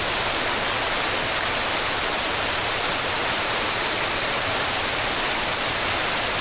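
Water rushing and churning over rocks at the foot of a waterfall: a steady, even rush.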